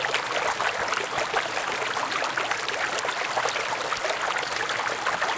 Field recording of a river in Norway. Taken with a zoom h4 recorder.